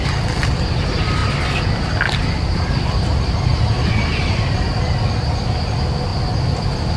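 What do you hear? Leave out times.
A steady high-pitched insect drone, with scattered crackles and rustles of corn husk and chewing as a gibbon eats corn on the cob.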